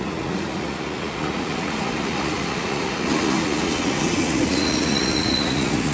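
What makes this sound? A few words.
train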